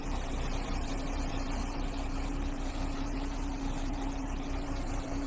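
Sakai SV515D single-drum road roller's diesel engine running steadily as the machine drives along, a low rumble with a steady hum over it.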